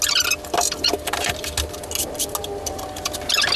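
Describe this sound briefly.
Packaging rustling and crinkling in short, irregular bursts as it is handled, over a faint steady hum.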